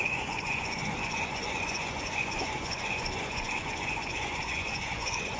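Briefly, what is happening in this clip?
Spinning fishing reel being cranked.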